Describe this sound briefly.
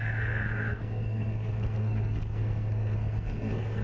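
Honda Gold Wing motorcycle engine running steadily at cruising speed, with road and wind noise, heard from the rider's seat.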